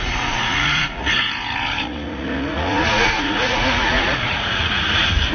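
Motocross dirt bike engine revving as the rider accelerates along the track, its pitch climbing and dropping back with the throttle and gear changes, rising again near the end, over a steady rushing noise.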